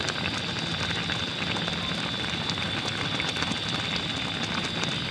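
Spicy kimchi noodle soup boiling in a metal pot: steady bubbling with many small crackling pops.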